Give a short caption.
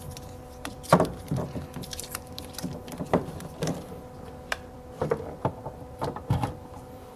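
Cable plugs being handled and pushed into the sockets of a security-camera recorder box: a string of light plastic clicks and knocks.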